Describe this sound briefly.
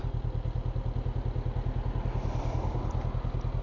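Honda CB500X's parallel-twin engine running steadily.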